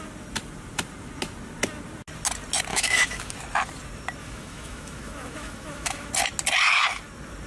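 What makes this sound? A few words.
mortar and pestle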